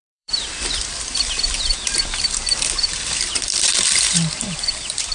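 African elephant browsing in a thorny acacia bush: twigs and branches crackling and snapping as it pulls at them, loudest about four seconds in. A small bird gives a string of short, high chirps at the same time.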